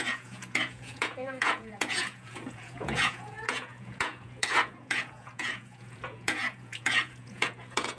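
A metal spatula scraping and stirring around a steel wok through a thick mixture of grated santol and coconut milk, in short scraping strokes about two a second.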